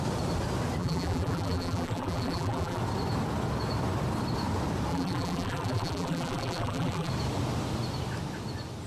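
Outdoor background noise, a steady low rumble, with a faint high chirp repeating evenly about twice a second. It all fades out near the end.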